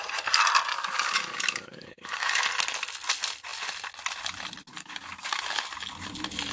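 Small hard firework stars being poured into a hollow firework shell casing: a dense rattling patter of many small clicks, with a short pause about two seconds in.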